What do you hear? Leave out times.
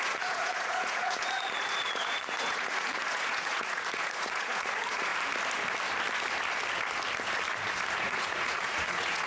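Audience applauding steadily right after a stage dance number ends.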